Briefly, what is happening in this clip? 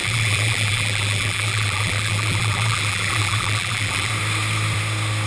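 Sea-Doo 3D Di jetski's 951 cc two-stroke twin running at low speed, a steady low engine hum over water and wind hiss.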